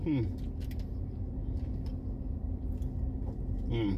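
A man eating makes two short closed-mouth "mm" murmurs, one just after the start and one about four seconds in. They sound over a steady low hum in a parked car's cabin.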